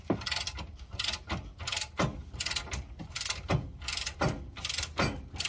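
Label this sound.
ratchet wrench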